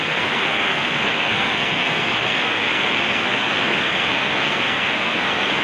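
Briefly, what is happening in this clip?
Heavy typhoon rain pouring steadily, falling on corrugated roofs and streaming off their edges in a continuous even hiss.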